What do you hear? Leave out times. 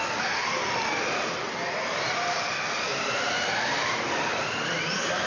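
Several electric RC offroad buggies racing together, their motors whining in overlapping tones that rise and fall in pitch as the cars accelerate down the straights and brake into the turns.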